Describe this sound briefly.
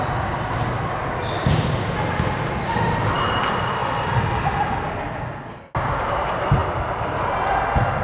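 Sports-hall ambience during an indoor volleyball match: players' and onlookers' voices echoing, short high sneaker squeaks on the court floor and occasional thumps of the ball.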